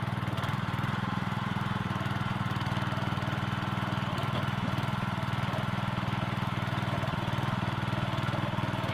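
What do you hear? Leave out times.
Rototiller's Honda 200cc single-cylinder engine running steadily under load while the tiller works through garden soil.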